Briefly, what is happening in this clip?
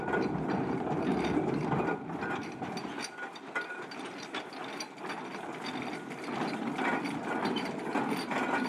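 Ruston Proctor steam traction engine on the move at walking pace: a continuous rapid mechanical clatter of its gearing and motion work.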